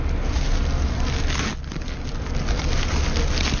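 Plastic packaging crinkling and rustling as it is handled close to the microphone, over a steady low rumble, with a brief lull a little under two seconds in.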